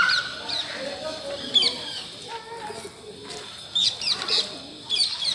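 Birds calling outdoors: one loud, drawn-out call right at the start that holds a steady pitch and then drops off, followed by scattered short, high chirps.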